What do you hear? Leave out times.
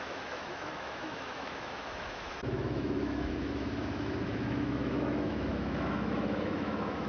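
Radio-controlled model motorboat running on a lake, an even rushing noise of motor and water.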